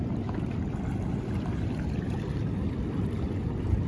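River current rushing steadily: an even, low noise of moving water.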